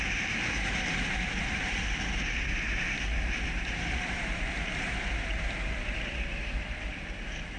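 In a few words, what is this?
skis on snow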